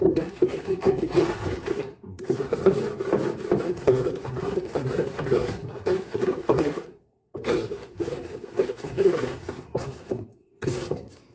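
Hand scrub brush scrubbing the grimy plastic floor of a washing machine's inner drum, under the removed pulsator: fast back-and-forth rubbing strokes, with short pauses about two, seven and ten and a half seconds in.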